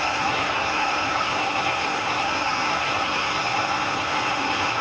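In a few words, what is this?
metal lathe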